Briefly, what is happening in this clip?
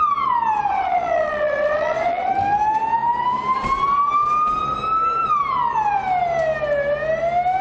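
Police van siren wailing.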